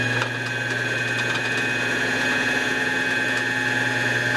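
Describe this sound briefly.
A flatbed tow truck's PTO-driven hydraulic winch runs with a steady whine over the truck's engine as it pulls a pickup up the bed.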